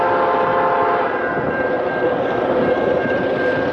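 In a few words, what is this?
train horn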